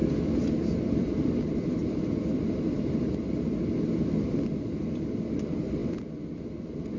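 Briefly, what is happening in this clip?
Cabin noise of a Boeing 737-700 taxiing with its engines at idle.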